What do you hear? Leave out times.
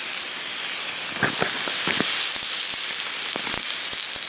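Slices of ham sizzling in a frying pan on campfire embers: a steady frying hiss with scattered small pops.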